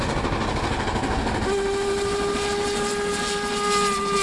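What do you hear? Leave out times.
LMS Stanier 8F steam locomotive 48624 passing close at speed with its train, a steady rush of running noise with wheels clattering on the rails. A steam whistle gives three long blasts on one steady note.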